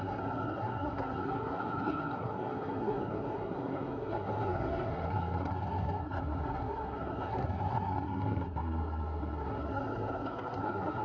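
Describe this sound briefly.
Motorcycle engine running at riding speed with wind rushing past the camera's microphone.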